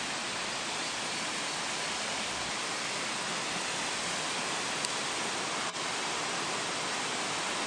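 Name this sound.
waterfall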